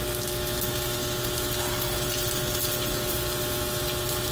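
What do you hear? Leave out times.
Steady electrical hum, with a few faint clicks.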